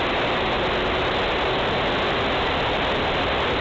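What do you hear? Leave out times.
Steady, loud rushing road and wind noise of a car driving along at speed, heard from inside the car.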